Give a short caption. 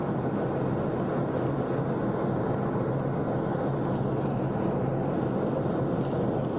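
Cabin noise of a Boeing 737-500 airliner on approach: a steady rush of its engines and the airflow.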